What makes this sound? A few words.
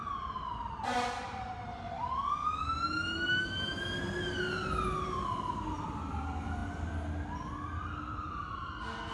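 siren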